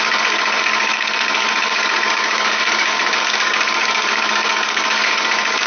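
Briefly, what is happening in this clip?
A small machine running steadily, giving an even whirring hiss with a constant hum that does not change.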